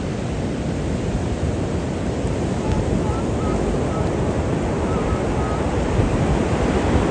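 Ocean surf breaking and washing up on a sandy beach: a steady rush of waves that grows gradually a little louder.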